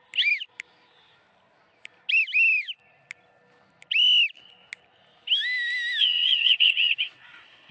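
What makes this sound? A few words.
whistle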